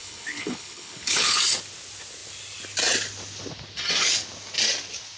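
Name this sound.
shovel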